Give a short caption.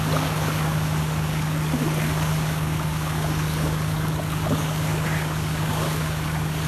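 Small waves lapping and washing on a sandy lake shore, a steady watery hiss. A steady low hum runs underneath throughout.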